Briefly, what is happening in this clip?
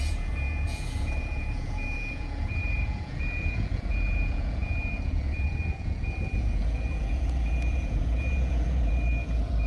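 Single-deck diesel bus reversing out of a stand.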